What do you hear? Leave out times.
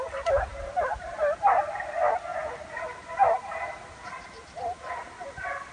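A pack of beagles baying and yelping faintly, several dogs calling over one another as they give tongue in pursuit of a hare.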